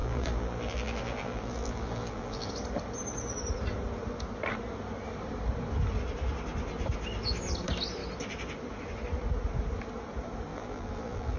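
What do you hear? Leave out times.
Honeybees buzzing in a steady hum around an opened hive while brood frames are lifted out.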